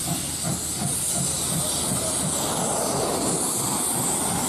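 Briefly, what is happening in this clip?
NSW Z27 class steam locomotive 2705, built by Hunslet, working a train as it approaches and passes close by. Steam hisses steadily over a rhythmic exhaust beat, and the sound grows a little louder as it nears.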